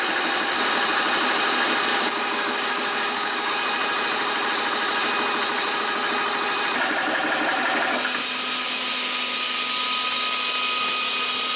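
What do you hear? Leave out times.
Talon Tunes 4500 psi portable PCP air compressor running steadily while filling an air rifle, a dense mechanical hum with its cooling fan going.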